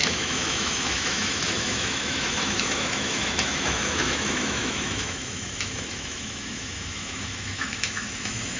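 Bachmann HO-scale Strike Force model train running on its track: a steady hissing rolling noise with scattered clicks from the wheels on the rails. It gets somewhat quieter about five seconds in.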